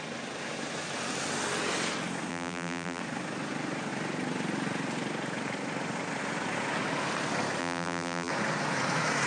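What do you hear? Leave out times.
Steady road traffic noise with vehicle engines running. Several vehicles pass one after another in swells of sound.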